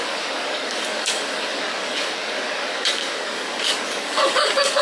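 Eating at a table: a few light clicks of chopsticks against dishes over a steady room hum, then a run of crisp chewing of napa cabbage wraps about four seconds in.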